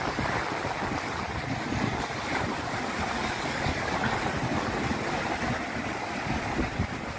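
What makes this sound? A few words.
ocean waves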